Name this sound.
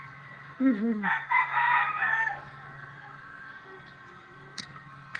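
rooster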